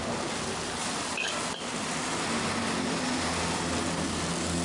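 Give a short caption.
Pad Thai frying in a wok at a street-food stall: a steady sizzle with frequent clicks and scrapes of a metal spatula, over a low traffic hum.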